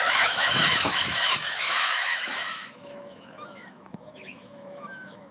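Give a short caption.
A nesting tern colony, many birds calling harshly at once in a dense, overlapping din.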